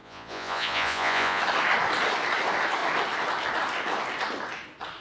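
A sharp click of snooker balls striking, then the audience applauding for about four seconds, dying away near the end.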